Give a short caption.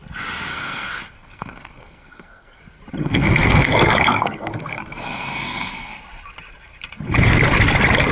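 Scuba diver breathing through a regulator underwater.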